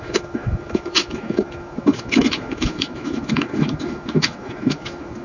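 Light, irregular clicks and ticks of a folding hex key set: a 3 mm hex key turning a screw out of the top of a key cutter's casing, and the keys rattling as they are handled.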